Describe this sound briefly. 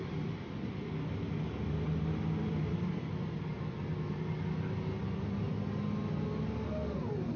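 Cabin sound of a MAN Lion's Classic city bus under way: its MAN E2876 compressed-natural-gas engine running under load, with a whine from the ZF Ecomat 6HP504C automatic gearbox climbing slowly with speed.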